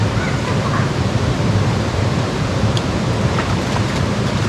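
Steady rushing of flowing stream water, an even noise without rhythm, with faint voices near the start.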